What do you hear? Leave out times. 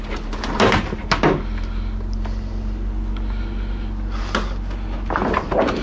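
The layers of a flatscreen TV, its LCD panel and thin plastic diffuser and reflector sheets, being lifted and flexed by hand. It makes irregular clacks and knocks.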